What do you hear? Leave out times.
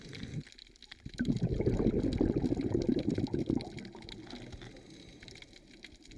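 Scuba diver's exhaled bubbles gurgling out of the regulator, heard underwater through a GoPro housing.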